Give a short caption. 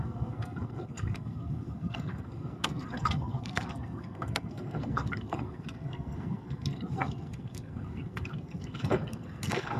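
Water sloshing and dripping around a small fishing boat, with scattered small splashes and knocks.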